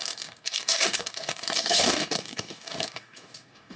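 Foil trading-card pack wrapper being torn open and crinkled by hand: a dense crackle for about three seconds that dies away near the end.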